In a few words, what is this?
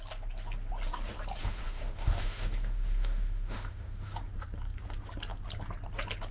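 dog drinking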